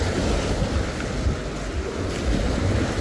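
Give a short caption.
Small waves washing up the sand at the water's edge.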